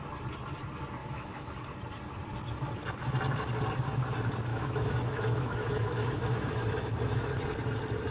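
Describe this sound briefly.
Water draining out of the tub of an LG TR14WK1 top-load washing machine.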